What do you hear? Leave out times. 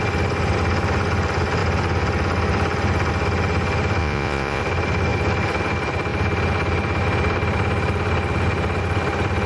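A small boat's engine running steadily under way: a constant low drone with a thin steady whine above it.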